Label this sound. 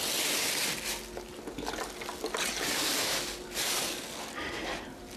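plastic bag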